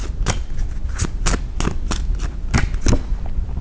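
A tarot deck being shuffled by hand to pull another card: a quick, irregular run of crisp card clicks and snaps, about four or five a second.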